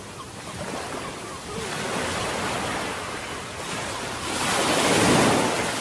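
Sea water washing and rushing, with wind buffeting the microphone; the rush swells to its loudest about four and a half seconds in.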